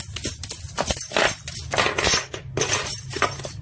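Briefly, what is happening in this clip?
Rapid, irregular clicking and clinking of hard things knocking on a wooden floor as a white-bellied caique scampers about and pushes things around.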